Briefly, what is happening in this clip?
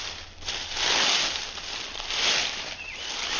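A wild turkey gobble.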